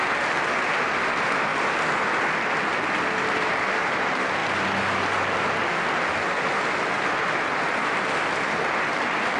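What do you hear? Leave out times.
Concert-hall audience applauding steadily at the close of a live performance of a work for tenor and string orchestra.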